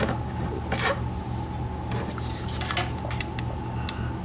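Light, scattered clicks and clinks of small tools and materials being handled at a fly-tying vise as a hot glue gun is brought up to the fly, over a steady low hum.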